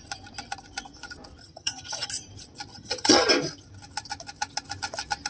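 Steel spoon stirring curd being thinned with water in a stainless steel bowl, a quick run of light clinks against the bowl with one louder, longer stroke about three seconds in.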